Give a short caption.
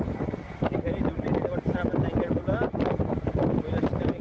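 Ride noise of a moving vehicle with wind buffeting the microphone, under people talking.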